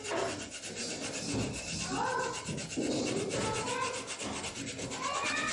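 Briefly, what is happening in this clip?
Pencil lead scratching back and forth on paper, shading in dense dark strokes: a continuous rubbing. A few short wavering calls sound in the background.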